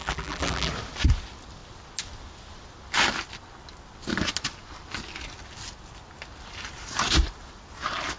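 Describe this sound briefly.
Boots crunching on snow while rotten pine logs are shifted about.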